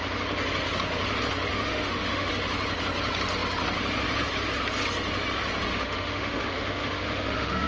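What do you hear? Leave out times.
Motorcycle engine running steadily while ridden off-road, under a continuous rush of wind and riding noise.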